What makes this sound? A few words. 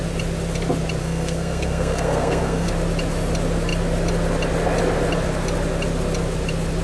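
turn signal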